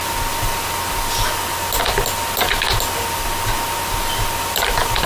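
Computer keyboard keys clicking in two short bursts, a few taps about one and a half seconds in and more near the end, over a faint steady electrical hum.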